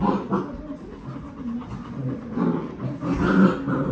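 A German shepherd puppy and an adult German shepherd play-fighting, with short, irregular growling noises; the loudest come about two and a half and three and a half seconds in.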